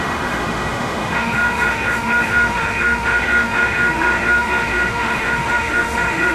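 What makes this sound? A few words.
crossing bell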